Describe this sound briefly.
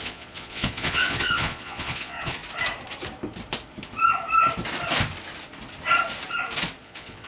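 Cocker spaniel puppies giving short high squeaky yelps in quick groups of two or three while playing with an adult dog, over the crackle and rustle of newspaper under scrabbling paws.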